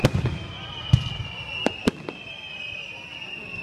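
Aerial firework shells bursting in a series of sharp bangs: two at once at the start, another about a second in, then three in quick succession around two seconds in.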